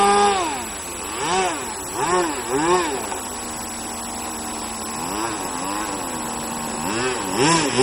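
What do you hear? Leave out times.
Small two-stroke model engine and propeller of an RC airboat, the 61 Cajun Gator, running at a steady high pitch.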